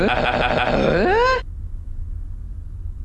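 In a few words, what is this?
voice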